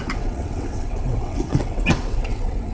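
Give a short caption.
Camera handling noise: rubbing and a series of sharp knocks and clicks as the phone is moved around inside the vehicle, over a steady low rumble.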